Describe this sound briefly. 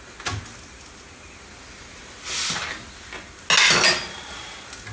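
Intermittent clicks, knocks and short scrapes of metal alternator parts being handled and worked on a workbench.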